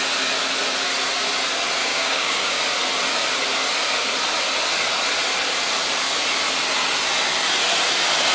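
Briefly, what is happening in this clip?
Handheld hair dryer blowing steadily with a motor hum, drying the paint over a crackle medium on a chair back so the top coat crackles.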